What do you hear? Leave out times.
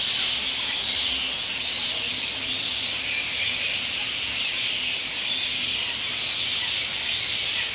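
A large colony of bats roosting in trees, giving a dense, continuous high-pitched chatter of many overlapping squeaks and screeches.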